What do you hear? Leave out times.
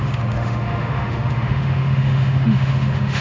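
A person biting into and chewing a banh mi sandwich close to the microphone, with small crackles of the paper wrapper, over a steady low hum.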